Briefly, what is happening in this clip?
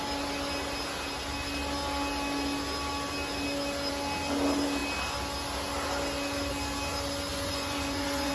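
An electric blower-type motor running steadily in a bike detailing shop: a constant whine over rushing air.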